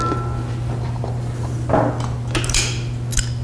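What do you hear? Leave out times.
Metal clatter from working a ball-and-trunnion driveshaft joint by hand.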